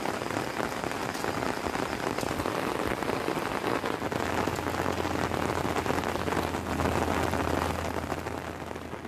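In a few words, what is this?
rain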